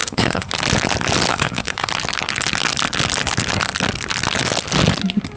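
Clear plastic snack bag crinkling and rustling as it is handled right up against a microphone, a dense run of crackles that dies away near the end.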